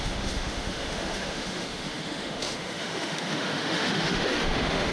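Small waves washing and splashing among the rocks of a jetty: a steady rush of water.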